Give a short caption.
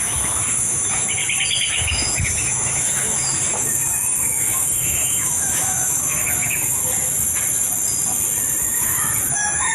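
Steady high-pitched drone of insects.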